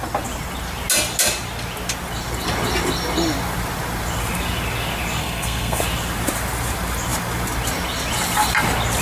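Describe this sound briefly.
Sharp metal clicks and clanks of the game hoist and its lifting straps being worked around an outboard motor.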